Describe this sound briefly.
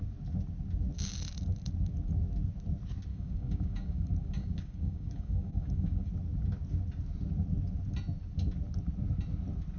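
Wood fire burning in a small windowed tent wood stove (Winnerwell Nomad View): scattered crackles and pops over a steady low rumble.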